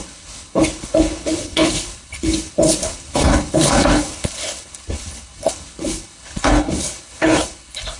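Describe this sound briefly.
Passata poured from a bottle into a frying pan of cooking mince, a soft hiss with a couple of knocks.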